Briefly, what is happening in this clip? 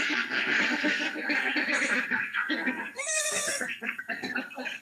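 Young goat kids bleating, over a steady high background hiss.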